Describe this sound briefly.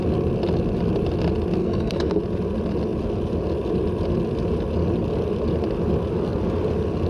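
Steady wind rumble on a handlebar-mounted action camera's microphone as the road bike rides at about 20 km/h.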